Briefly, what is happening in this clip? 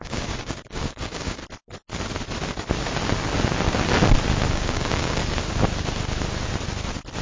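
Hiss and static from a silent film track.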